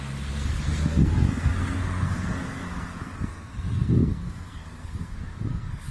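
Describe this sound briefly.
A motor vehicle's engine running as a low, steady hum.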